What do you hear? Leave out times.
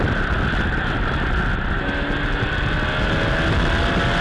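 Race truck's engine running hard through the laps, heard from inside the cab.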